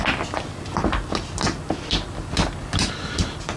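Chocolate milk slime squelching and popping as a hand presses and kneads it on a plate: an irregular run of small sticky clicks and pops, several a second.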